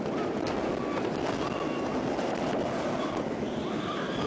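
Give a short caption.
Wind rushing over the microphone together with the rumble of the Batman and Robin: The Chiller coaster train running at speed on its track, loud and steady.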